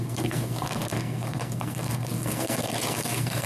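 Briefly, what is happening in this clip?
Wrapping paper crinkling and tearing in irregular bursts as a yellow Labrador puppy rips it off a present with its teeth while pinning it with a paw.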